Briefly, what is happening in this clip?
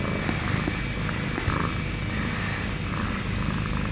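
British Shorthair cat purring faintly and steadily, with a few soft clicks.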